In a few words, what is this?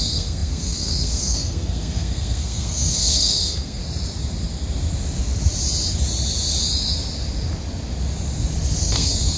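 cicada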